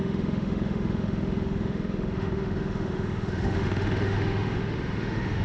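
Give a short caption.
Motorcycle engine running steadily while riding along, over a constant rush of wind and road noise.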